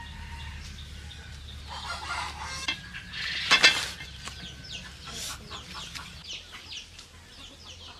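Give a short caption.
Chickens clucking, with a rooster crowing several times.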